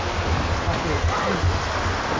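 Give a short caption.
Outdoor garden ambience: faint, indistinct chatter of other people over an uneven low rumble on the microphone.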